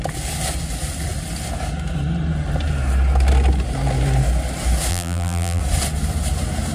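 Clothing rustling and body shifting on a car seat as a man searches his pockets, with scattered brief rustles and clicks. A low rumble runs underneath and swells for a second or so in the middle.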